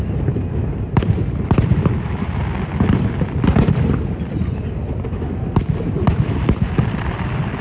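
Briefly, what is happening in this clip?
Aerial fireworks bursting.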